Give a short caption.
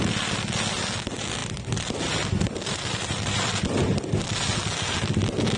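Aerial fireworks bursting in rapid succession, with a dense continuous crackle from the glittering crackling stars.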